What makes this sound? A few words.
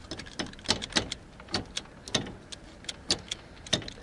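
pliers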